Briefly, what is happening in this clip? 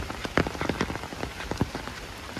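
Heavy rain falling, with a dense, unbroken stream of close, sharp drop impacts over a steady hiss.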